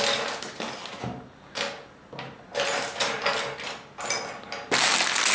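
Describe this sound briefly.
Plastic bags full of LEGO bricks crinkling and rattling as they are handled and emptied, with small plastic pieces clattering together in irregular bursts.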